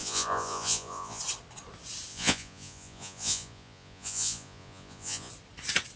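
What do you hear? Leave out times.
Magic: The Gathering trading cards being slid one at a time from the back of a hand-held stack to the front.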